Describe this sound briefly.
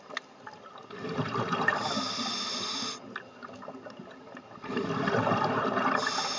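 Scuba diver breathing through a regulator underwater.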